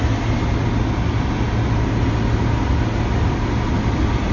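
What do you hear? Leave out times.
Steady road and engine noise heard inside a car's cabin while driving at highway speed, with a constant low hum.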